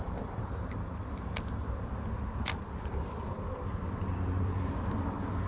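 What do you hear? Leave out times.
Wind rumbling on the microphone, with a few sharp clicks from handling the spinning rod and reel during a cast and retrieve.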